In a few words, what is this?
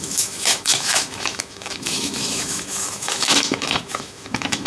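plastic film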